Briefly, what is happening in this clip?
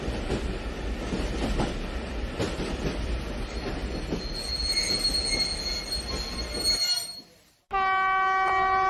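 Train running on rails with a steady rumble and clickety-clack of wheels over rail joints.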